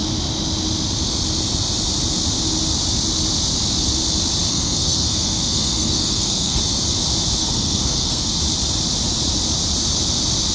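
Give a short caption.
Wind rumbling steadily on the microphone, over a constant high hiss.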